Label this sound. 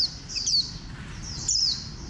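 white-eye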